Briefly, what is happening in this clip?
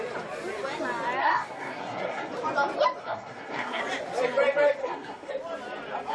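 Spectators' chatter: several voices talking over one another, none clearly, with louder stretches now and then.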